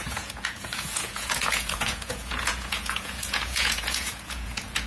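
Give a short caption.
Crinkling and crackling of a metallised plastic anti-static bag holding a graphics card as it is handled and lifted from its foam packing, in quick irregular crackles.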